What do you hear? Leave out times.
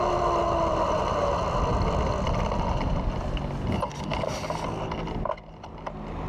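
City street traffic and wind rush on the microphone while riding.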